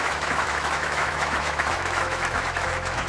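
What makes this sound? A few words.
applause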